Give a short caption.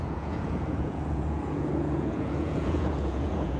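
Riding noise on a moving motorbike: the engine's steady low hum under wind rushing over the phone's microphone.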